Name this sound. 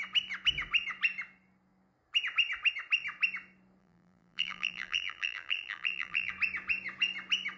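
cockatiel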